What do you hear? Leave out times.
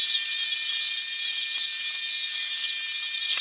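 Electric rotary polisher with a wool buffing pad running steadily against an outboard engine cowling: a steady high-pitched whine with hiss as it buffs out oxidation.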